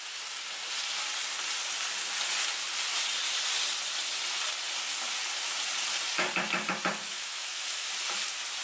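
Diced meat sizzling in hot oil in a frying pan while a wooden spatula stirs it, turned so it browns evenly and does not burn. The sizzle is a steady hiss throughout.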